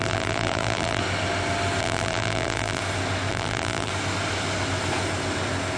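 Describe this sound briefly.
Engine of a remote-controlled tracked grass mower running steadily as it cuts, a low hum under a rushing noise.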